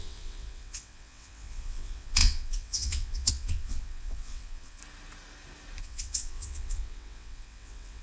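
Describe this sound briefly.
Plastic Lego pieces clicking and snapping together as they are handled and fitted, in scattered, irregular clicks with dull low knocks of handling.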